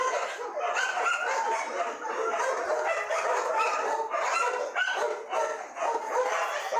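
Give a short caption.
A pack of dogs barking and yipping at once, a continuous din of overlapping barks with no pause.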